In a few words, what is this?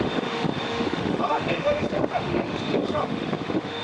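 boat engine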